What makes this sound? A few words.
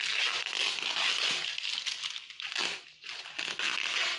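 plastic wrapping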